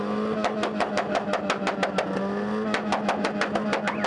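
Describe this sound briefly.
A modified Proton Satria's engine and exhaust revved hard.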